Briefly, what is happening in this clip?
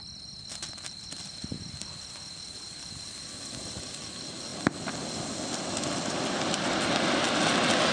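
Large clay-pot flower-pot firework (matka anar) spraying sparks.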